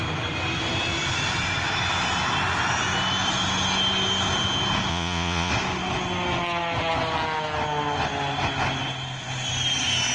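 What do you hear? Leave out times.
Jet truck's jet engines running hard with afterburner, mixed with an airplane's engine, in a loud continuous noise with high whistling tones.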